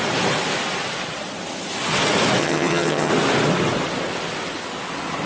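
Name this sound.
ocean waves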